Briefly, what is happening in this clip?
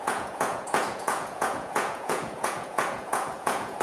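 Jump rope skipping.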